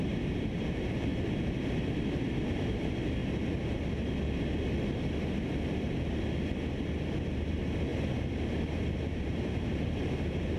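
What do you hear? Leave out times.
Small high-wing airplane in flight: a steady drone of engine and rushing air on the camera.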